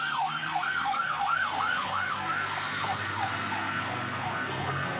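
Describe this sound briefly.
A fire engine's diesel engine running as it pulls out.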